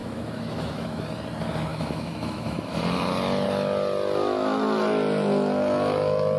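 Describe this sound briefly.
Radio-controlled model airplane's engine buzzing in flight.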